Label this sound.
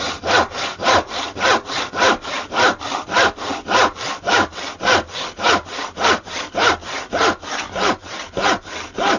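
hand saw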